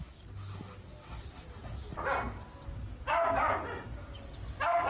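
A dog barking, three barks a little over a second apart, the last two louder.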